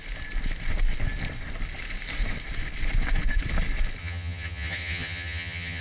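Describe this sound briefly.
Mountain bike being ridden on a dirt trail.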